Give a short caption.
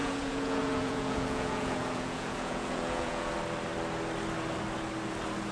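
A center-console catamaran running through the inlet under outboard power: a steady engine drone that sinks slightly in pitch as the boat goes by, over wind and water noise.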